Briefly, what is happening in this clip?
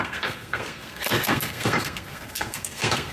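Cordless electric ratchet running in two long spells, spinning off the 15 mm nuts that hold the truck's factory jounce bumper. Between the spells there are scattered clicks and knocks of the tool and socket being moved to the next nut.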